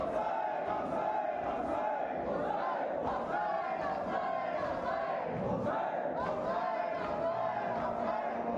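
A large crowd of men chanting a marsiya together, many voices overlapping continuously, with the slaps of matam (hands beaten on chests) mixed in.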